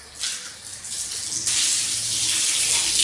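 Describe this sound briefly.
Water from a garden hose splashing onto a tiled floor.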